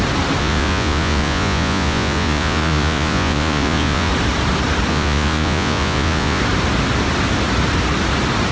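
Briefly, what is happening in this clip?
Steady rushing noise spread evenly from low to high pitch, with no speech heard.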